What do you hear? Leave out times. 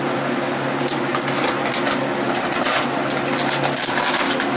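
Steady low room hum.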